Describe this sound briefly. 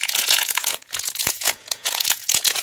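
Foil wrapper of a Pokémon card booster pack crinkling as it is handled and torn open.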